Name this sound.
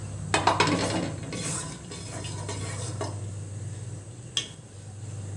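pressure cooker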